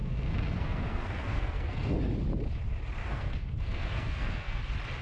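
Wind buffeting the microphone of a camera carried by a skier at speed, a heavy fluttering rumble, over the hiss of skis sliding on packed snow that swells and fades with the turns.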